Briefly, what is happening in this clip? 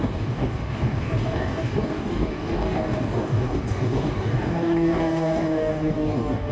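Electric multiple-unit train running into the station over the pointwork, with wheel clatter on the rails.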